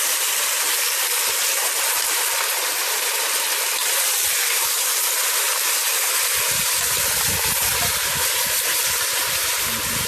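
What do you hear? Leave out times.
Cow tail browning in hot oil in a pressure cooker pot.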